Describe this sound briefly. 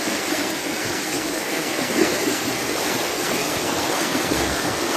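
Steady rush of a shallow river running over a stony bed, with light rain falling on the water.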